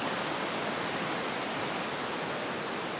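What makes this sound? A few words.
noise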